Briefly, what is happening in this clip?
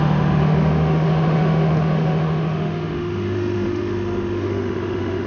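Truck-mounted crane's engine running steadily at a raised speed.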